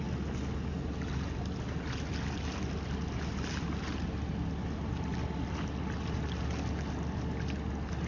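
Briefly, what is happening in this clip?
A car ferry's diesel engines drone steadily across the water, mixed with wind on the microphone and the wash of water.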